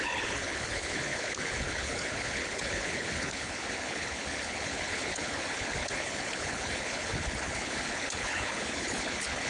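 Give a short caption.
Shallow river running steadily over rocks.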